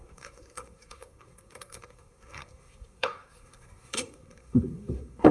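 Scattered metallic clicks and knocks from a Danfoss PVG 32 valve's PVE actuator being worked loose and lifted off the valve body, with a few sharper knocks in the second half, the last two ringing briefly.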